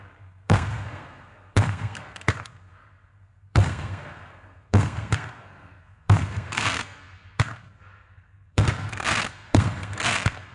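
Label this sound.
fireworks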